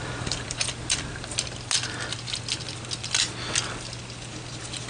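Sparse, faint clicks of hard plastic parts on a Transformers action figure being handled and moved, as the hands are flipped out and the arms swung, with a faint steady low hum behind them.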